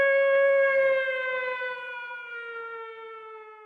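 A siren winding down: a single wailing tone that holds, then slowly sinks in pitch and fades away.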